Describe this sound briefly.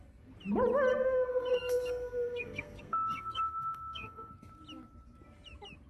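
Chickens clucking, with short high chirps throughout.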